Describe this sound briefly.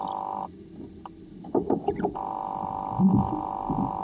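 Muffled knocks and thumps from sneakers being handled in water, over a low rumble.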